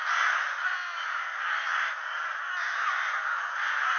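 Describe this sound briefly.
Crows cawing, many calls overlapping into a continuous chorus with no breaks.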